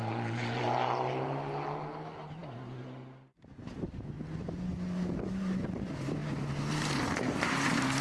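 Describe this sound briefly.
Mitsubishi Lancer Evolution rally cars' turbocharged four-cylinder engines revving hard on stage, the pitch climbing and dropping again and again through gear changes. It is a few separate passes cut together.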